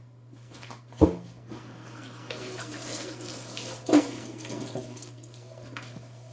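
Electric countertop cooker running with a steady low hum, plus a hissing, water-like noise that swells in the middle. There are two brief knocks, about a second in and about four seconds in.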